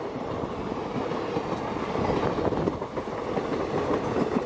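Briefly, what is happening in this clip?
WDM3A diesel locomotive passing at speed.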